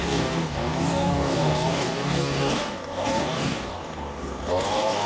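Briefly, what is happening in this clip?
Lawn-care power equipment running.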